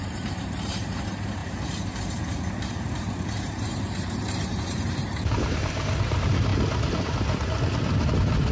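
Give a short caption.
Vintage farm tractor engines running steadily while pulling and powering corn pickers in the field.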